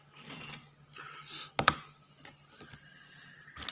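Soldering iron and tools handled and set down on a workbench: brief rustling scrapes, a sharp click about two seconds in, and a few more clicks near the end, over a low steady hum.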